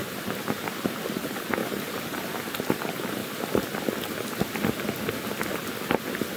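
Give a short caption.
Monsoon rain pouring steadily on forest foliage and ground, a dense, even patter of countless raindrops.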